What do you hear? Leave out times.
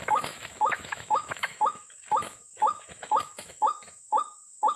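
White-breasted waterhen (ruak-ruak) calling.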